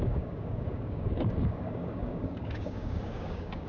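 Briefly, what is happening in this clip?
Wind buffeting the microphone over a steady wash of sea waves.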